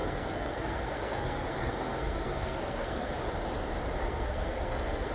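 Steady rush of a shallow river running over rocks, with a low, fluttering wind rumble on the microphone.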